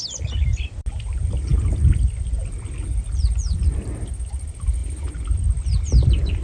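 Wind noise on the microphone, an uneven low rumble that swells and fades in gusts, with small birds chirping in quick falling calls a few times over it.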